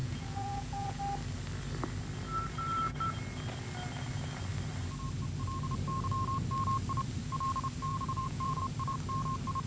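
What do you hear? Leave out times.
Radio Morse code signal: a single high beep keyed on and off in short and long pulses, over a steady low hum and hiss.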